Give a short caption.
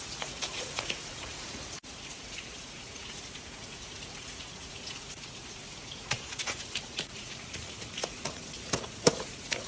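African pied crow pecking and tearing at a foil-wrapped gift box.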